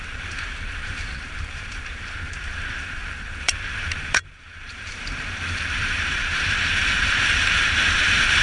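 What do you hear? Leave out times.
Canyon Strive enduro mountain bike descending a rough dirt trail: a steady rush of wind and tyre noise with low rumbling, knocks and rattles from the bike over the ground.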